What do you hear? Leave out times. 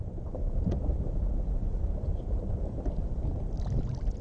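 Wind buffeting the microphone outdoors over open water: a steady low rumble.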